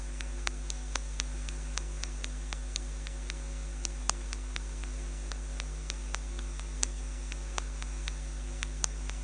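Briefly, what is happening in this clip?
Fingernails tapping out a text on the touchscreen of an older LG phone.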